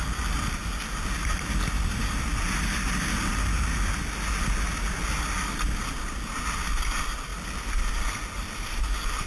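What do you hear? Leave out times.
Skis sliding and scraping over packed snow, with wind rumbling on the skier's camera microphone.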